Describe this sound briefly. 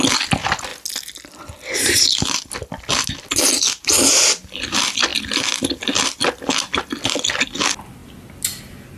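Close-miked eating sounds: wet chewing and crunching of a mouthful of spicy boiled seafood such as octopus and shellfish. It comes in dense runs of sharp clicks and crackles.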